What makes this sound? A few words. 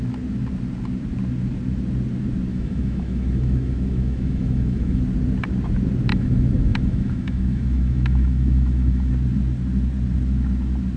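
skis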